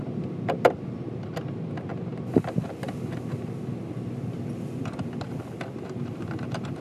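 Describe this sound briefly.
A few sharp clicks and light taps from hand work at the hood hinge while a steel hood-strut bracket is fitted.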